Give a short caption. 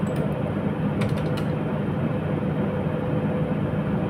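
Steady electrical hum and hiss with a few faint, scattered clicks of a computer keyboard and mouse as values are typed in.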